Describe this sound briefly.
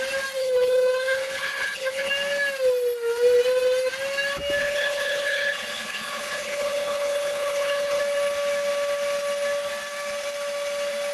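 Dremel rotary tool on a flex shaft with a diamond burr, grinding the petals of a stone flower. A steady high motor whine over a gritty grinding hiss.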